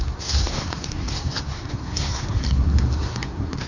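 Footsteps crunching on a dry, stony dirt trail, about one step a second, with a low rumble of wind on the microphone.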